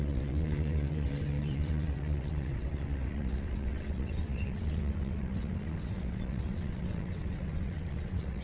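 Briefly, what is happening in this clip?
A distant engine droning steadily, its pitch stepping up and down a few times, over a low outdoor rumble, with faint insect chirping.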